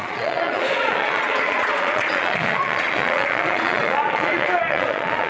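Basketball dribbled on a hardwood gym floor during live play, under a steady din of crowd voices and shouting.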